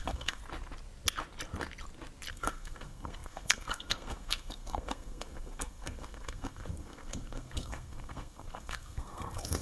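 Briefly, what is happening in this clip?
Close-miked biting and chewing of a frozen ice-cream bar with a hard blue coating: a dense run of crisp cracks and crunches as the shell breaks.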